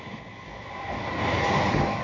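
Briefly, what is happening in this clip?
JR East Series E257 electric limited express train pulling out of the station.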